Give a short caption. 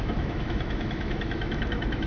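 City street traffic with a truck rumbling past.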